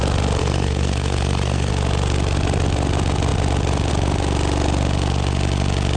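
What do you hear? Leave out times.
Car audio system of ten Sundown Audio Team NEO 18-inch subwoofers on Dynamic Audio DA-7000.1 amplifiers playing a loud, steady deep bass note.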